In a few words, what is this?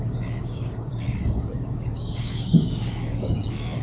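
birds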